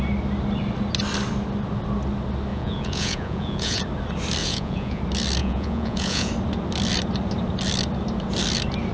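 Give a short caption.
Ratchet wrench clicking on its back-strokes, turning a bolt on a Chevy 3.1L V6's intake.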